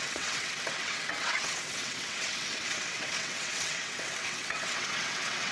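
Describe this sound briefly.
Butter, onion, carrot and sausage sizzling steadily in a Staub cast-iron pot while a wooden spatula stirs them, with small scattered clicks.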